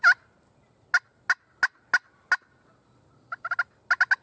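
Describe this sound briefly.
Turkey yelping.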